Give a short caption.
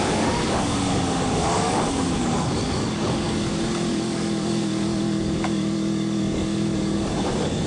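Motorcycle engine under way.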